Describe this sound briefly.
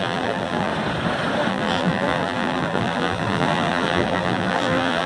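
Steaming mud pot venting, a steady rushing hiss of steam over churning hot mud.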